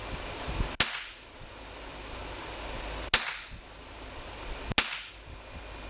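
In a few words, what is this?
rifle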